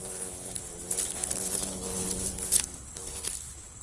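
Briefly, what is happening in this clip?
Insect wings buzzing as a cicada killer wasp grapples with a cicada it has caught.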